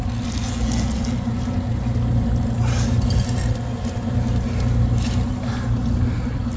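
Mercury outboard motor running steadily with a low, even hum, with a few brief sharper noises on top.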